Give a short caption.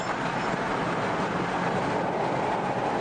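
Steady road and wind noise of a moving car, heard from inside the car.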